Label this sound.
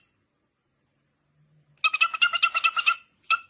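animal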